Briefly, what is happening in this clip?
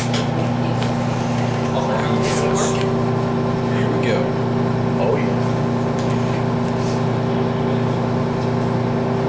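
Detroit Diesel 6V92 two-stroke V6 diesel of a 1991 Orion I transit bus running steadily at an even engine speed, heard from inside the passenger cabin.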